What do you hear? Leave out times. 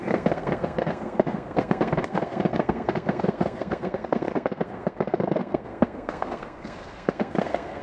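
Fireworks display.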